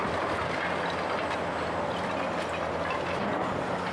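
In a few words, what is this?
excavator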